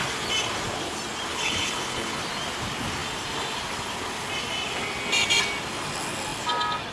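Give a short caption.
Passenger train running along the line with a steady low hum.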